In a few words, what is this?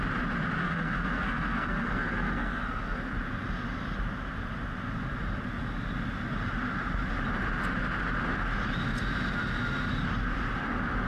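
wind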